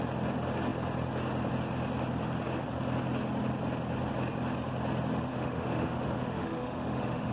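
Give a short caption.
1936 Case CC tractor's four-cylinder engine running steadily while driving at an even road speed, heard close up from the driver's seat beside its straight exhaust stack.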